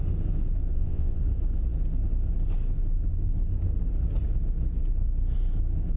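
Steady low rumble of a vehicle driving slowly on a paved road, heard from inside the cab.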